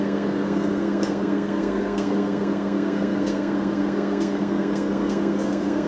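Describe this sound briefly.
Steady machine hum from an electric appliance running in the room, with a few faint light clicks.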